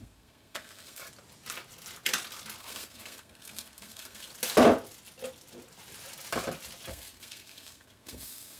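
Plastic packaging bags crinkling and rustling as they are handled and opened, in irregular bursts, with one louder crackle about five seconds in.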